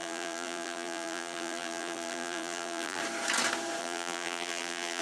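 Desktop printer whizzing up to print: a steady whine of several tones, with two clicks about three seconds in.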